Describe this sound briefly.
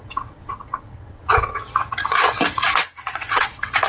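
Handling noise from a small plastic portable DVD player being picked up and turned over: scattered sharp clicks and knocks.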